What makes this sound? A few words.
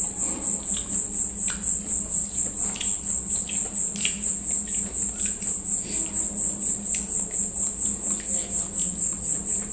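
cricket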